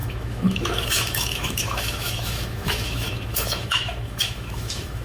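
Eating a seafood boil by hand: scattered sharp clicks and small crackles as crab and shrimp shells are broken and handled. A low steady hum runs underneath.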